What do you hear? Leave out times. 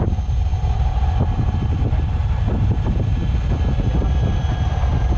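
Motor boat's engine running steadily: a dense low rumble with faint steady high tones over it.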